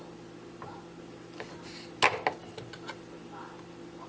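Kitchen knife cutting raw chicken breast into small pieces, the blade knocking against the cutting board a few times, loudest about two seconds in, over a steady low hum.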